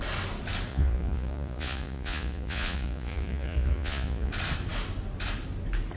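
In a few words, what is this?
camera shutter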